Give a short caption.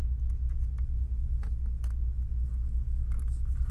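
A steady low hum runs under scattered small scrapes and clicks as a thin pry tool cuts through the screen adhesive around an iPhone 12's frame.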